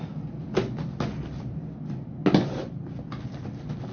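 Scissors cutting the packing tape on a cardboard box, with the box being handled: a few sharp snips and knocks, the loudest about two and a half seconds in.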